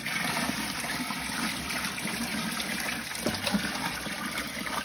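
Water poured from a 5-gallon bucket gushing and splashing into a water-filled sump pit, steady until the pour stops near the end.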